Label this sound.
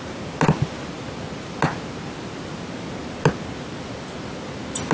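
computer mouse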